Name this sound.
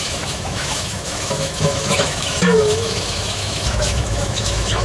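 water tap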